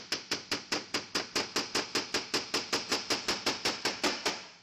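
A small hammer tapping a scoop's retaining pin into place: a quick, even run of light taps, about five a second, that stops shortly before the end.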